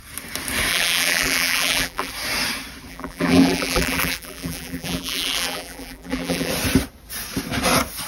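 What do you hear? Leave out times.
Gloved hands rubbing and sliding over a cardboard shoebox as it is turned and handled, in swells of swishing, with a couple of light knocks from the box.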